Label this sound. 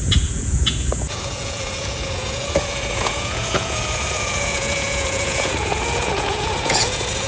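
RC car motor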